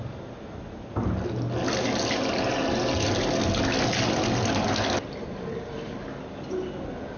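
Water running for about three and a half seconds, starting softly, growing fuller, then cutting off suddenly.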